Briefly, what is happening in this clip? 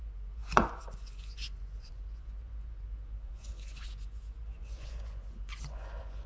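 Fingers handling and turning over a small plastic GoPro HERO 8 camera battery: faint rubbing and light clicks.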